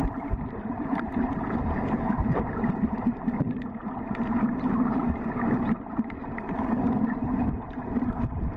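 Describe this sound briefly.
Muffled underwater water noise picked up by a submerged camera in rough, choppy water.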